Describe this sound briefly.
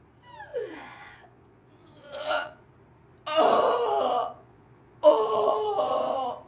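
A woman yawning theatrically out loud: a few short vocal sounds, one sliding down in pitch.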